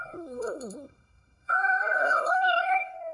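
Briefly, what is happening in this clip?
Small long-haired dog howling.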